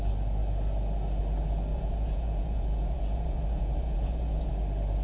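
Steady low hum and hiss from the Z07 webcam's built-in microphone: its noise floor is very high.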